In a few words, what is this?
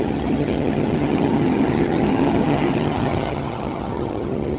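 ocean waves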